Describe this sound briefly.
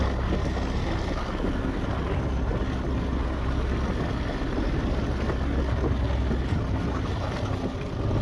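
Motorcycle engine running steadily at low speed while riding along a rough dirt track.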